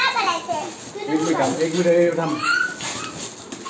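Young children's excited voices and squeals, with the crinkle of foil gift wrap being torn open between them.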